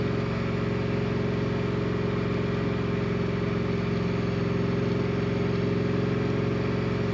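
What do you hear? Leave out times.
Triumph Street Twin's 900cc parallel-twin engine running while riding.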